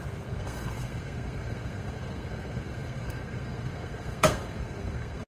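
A steady low hum in a kitchen while thick mango pachadi is stirred in a saucepan with a silicone spoon. About four seconds in there is a single sharp knock, and then the sound cuts off abruptly.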